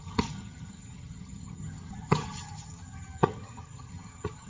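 A volleyball being struck by hands and forearms in a rally: four sharp smacks about a second apart, the second one the loudest.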